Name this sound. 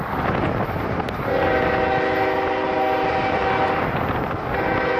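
train horn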